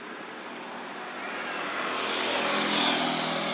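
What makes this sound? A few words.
vehicle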